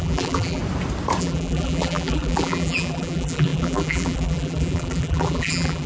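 Tennis racket strikes on the ball: a serve about half a second in, then a rally of sharp hits about a second apart, over steady low background noise.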